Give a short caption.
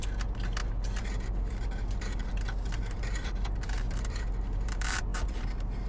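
Close-up eating sounds: chewing, with many small irregular clicks and scrapes of a plastic fork in a plastic takeout tray, over the car's steady low hum.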